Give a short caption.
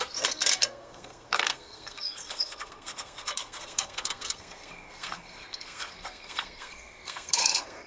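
Small screws on a metal ECU holder being undone with an allen key while the metal box is handled: light metallic clicks and scrapes.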